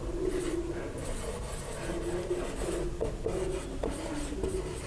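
Marker pen writing on a whiteboard: faint, drawn-out squeaks as the letters are traced, with a few light ticks of the tip on the board in the second half.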